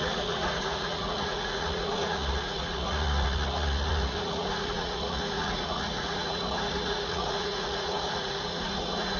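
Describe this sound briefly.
HPE ProLiant DL380 Gen9 server's cooling fans running steadily and faintly after boot, an even whir with a few steady tones.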